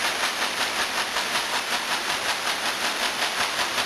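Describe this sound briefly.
Servo-driven multi-needle quilting machine running, its long row of sewing heads stitching with a steady, even mechanical clatter and hiss.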